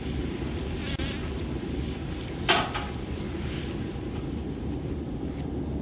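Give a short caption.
Steady low rumbling drone.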